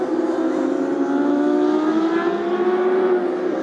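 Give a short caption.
Racing motorcycle engines running on the circuit, several at once, their pitch rising and falling as the bikes accelerate and pass.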